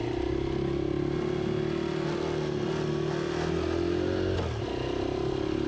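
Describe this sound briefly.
Several small racing motorcycles lapping a tight corner, their engine notes overlapping and rising and falling as they slow, lean through and accelerate out.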